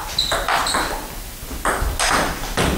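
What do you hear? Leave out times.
A table tennis rally.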